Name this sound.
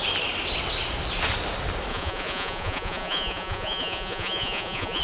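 bird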